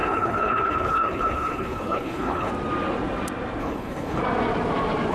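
Jumbo jet airliner flying over, a steady engine noise with a high whine that slowly falls in pitch. A single sharp click about halfway through.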